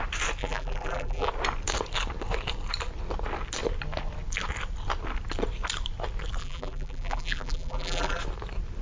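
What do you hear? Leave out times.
Close-miked chewing and slurping of stir-fried rice vermicelli with tofu, carrot and bean sprouts: a dense, irregular run of short wet mouth clicks and crunches.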